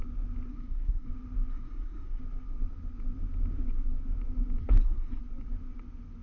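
Car driving slowly over a rough dirt track, heard from a camera on its bonnet: a steady low rumble of engine and tyres with small rattles, and one sharp thump just before five seconds in as the car hits a bump.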